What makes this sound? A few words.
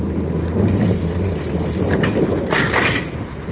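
vehicle engine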